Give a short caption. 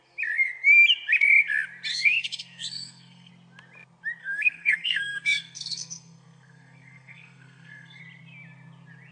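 Male common blackbird singing.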